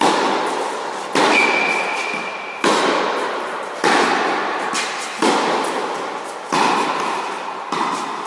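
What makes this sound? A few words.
tennis ball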